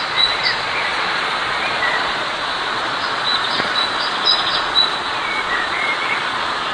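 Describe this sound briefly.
Birds chirping outdoors: short high calls scattered throughout, over a faint steady background hiss.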